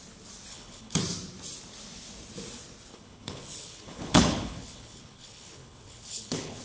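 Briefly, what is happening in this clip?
Aikido breakfalls on tatami mats as partners are thrown.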